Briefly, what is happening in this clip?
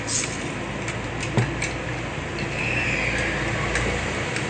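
Hard 3D-printed plastic parts and small fasteners clicking and knocking as a model tractor's lift linkage is handled.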